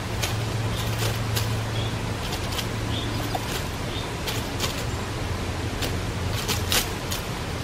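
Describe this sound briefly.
Dry fallen leaves rustling and crackling in short, irregular clicks as a ruffed grouse pecks and shuffles through leaf litter while feeding on a mushroom.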